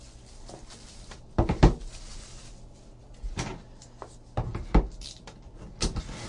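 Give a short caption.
Hands opening and handling a small cardboard trading card box: scattered taps, scrapes and rustles, with a few sharper knocks against the table.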